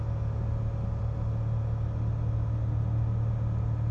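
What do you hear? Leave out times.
Converted electric pickup truck driving, heard from inside the cab: a steady low road-and-wind rumble with a single thin whine from the 27-horsepower DC motor drivetrain.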